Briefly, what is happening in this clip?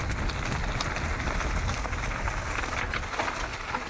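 Mountain bike riding fast down a rocky trail: tyres crunching and clattering over stones and loose rock, with wind rumbling on the microphone.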